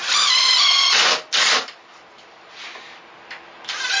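Cordless drill driving screws into a wooden seat slat: a long run with the motor pitch rising, then a short second burst to seat the screw. A second screw starts the same way near the end.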